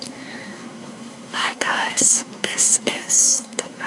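Soft whispered speech close to the microphone, starting about one and a half seconds in, with small clicks between the words over a faint steady hum.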